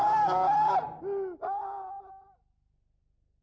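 A man's voice giving drawn-out vocal cries without words: one held for about a second, then two shorter ones, the first falling in pitch, stopping about two and a half seconds in.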